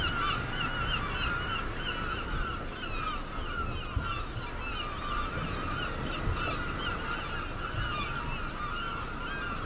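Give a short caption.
A large flock of birds calling continuously, many short arching honk-like calls overlapping, over a steady low rumble of wind on the microphone.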